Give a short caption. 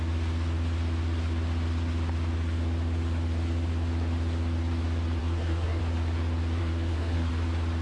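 Boat motor running steadily under way: a constant low hum with steady higher tones, and water and wind noise over it.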